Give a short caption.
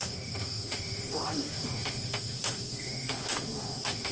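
Crickets chirping steadily.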